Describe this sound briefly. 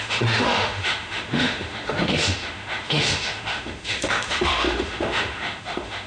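A dog panting hard while jumping at a balloon and batting it.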